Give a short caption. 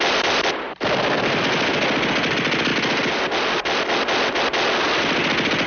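Machine-gun fire in long, sustained bursts, broken by a few short pauses.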